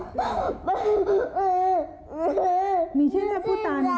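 A young girl crying and wailing in distress, with long high-pitched wavering cries, afraid of being given an anesthesia injection. A woman speaks to her in Mandarin over the crying.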